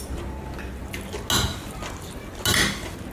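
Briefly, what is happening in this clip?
Metal fork and spoon clinking and scraping against a ceramic plate as food is stirred and scooped: scattered sharp clinks.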